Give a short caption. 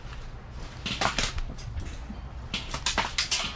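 Airsoft guns firing.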